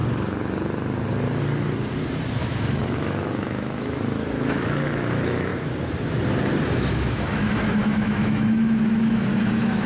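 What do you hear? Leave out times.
Street traffic.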